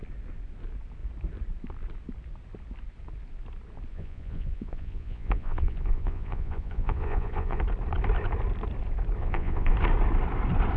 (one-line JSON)
{"title": "Kranenburgweg, Den Haag - hydrophone rec in the shore - wind moving the reeds", "date": "2009-05-10 18:42:00", "description": "Mic/Recorder: Aquarian H2A / Fostex FR-2LE", "latitude": "52.09", "longitude": "4.27", "altitude": "6", "timezone": "Europe/Berlin"}